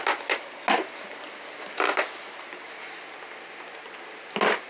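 Sharp plastic clicks and knocks as a kitten bats a small ball around a round plastic balance board on a wooden floor: four quick knocks in the first second, a short rattle about two seconds in, and one more knock near the end.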